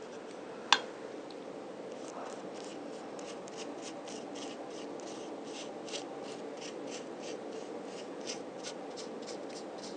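Paintbrush stroking and dabbing white paint onto a moulded pedestal: a faint run of short, scratchy brush strokes, a few a second, after a single click about half a second in.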